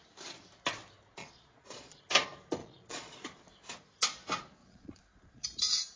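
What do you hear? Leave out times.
Hollow pressed charcoal briquettes being shifted in a steel grill box with metal tongs.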